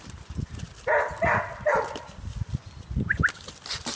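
Three short animal calls in quick succession about a second in, then two brief high-pitched yips a little after three seconds, with faint thuds of movement in the pen between them.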